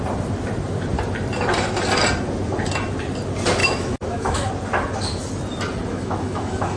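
A metal spatula scrapes and clacks on a flat steel dosa griddle, spreading potato filling over a large rawa dosa, over steady kitchen background noise.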